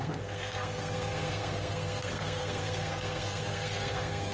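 Rice noodles frying with a steady low hiss in a frying pan, under a steady hum, with a few light taps of the cooking utensils.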